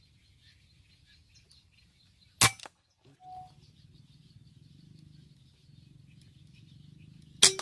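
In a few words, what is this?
air rifle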